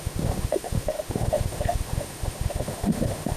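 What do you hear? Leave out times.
Underwater sound picked up by a camera in its waterproof housing: a continuous muffled rumbling and gurgling, with scattered sharp clicks and knocks.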